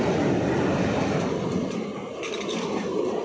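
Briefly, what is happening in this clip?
Passenger train running along the platform track, led by a diesel locomotive.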